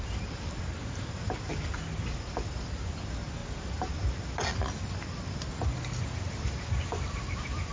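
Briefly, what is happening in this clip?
Kitchen knife cutting soft white blocks on a thick wooden chopping block: scattered light knocks of the blade on the wood.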